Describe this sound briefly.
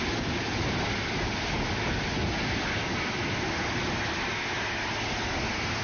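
Rescue helicopter hovering over the sea, its engine and rotor noise steady over a constant rushing hiss like surf.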